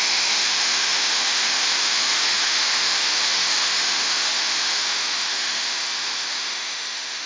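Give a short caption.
Steady hissing rush of a tall, thin waterfall falling as spray onto rocks, bright rather than deep.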